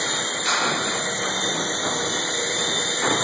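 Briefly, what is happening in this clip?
Small electric coaxial RC helicopter (the Hoot) running in flight: a steady high whirring from its motors and twin counter-rotating rotors.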